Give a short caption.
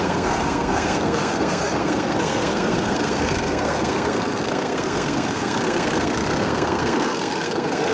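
50cc mini ATV engines running at race speed, a steady buzz from several quads together.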